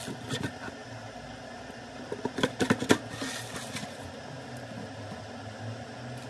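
Paper cup-noodle container and its peeled-back lid being handled and turned over: light rustling and crinkly clicks, with a quick cluster of sharper clicks and a rustle about two and a half to four seconds in.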